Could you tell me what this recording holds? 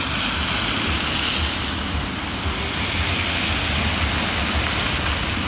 Sound effects > Vehicles
A car passing by from distance on Lindforsinkatu 2 road, Hervanta aera. Recorded in November's afternoon with iphone 15 pro max. Road is wet.
rain, tampere, vehicle